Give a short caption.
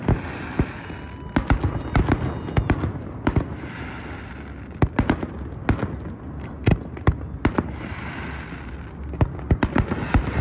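Aerial fireworks display: shells bursting overhead as many sharp bangs, coming irregularly and often in quick volleys, with hissing between the bursts.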